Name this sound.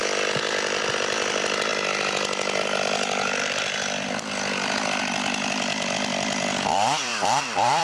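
chainsaw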